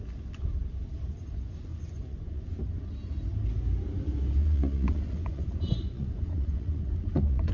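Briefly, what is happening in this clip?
Steady low rumble of a car on the move, heard from inside the cabin, with scattered short knocks and rattles.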